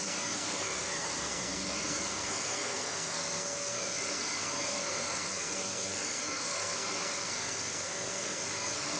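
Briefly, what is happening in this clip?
Panasonic MC-UG729 QuietForce upright vacuum cleaner running on carpet, a steady motor hum and hiss with one steady tone, swelling and easing slightly as it is pushed back and forth. Its brush roll sounds rough.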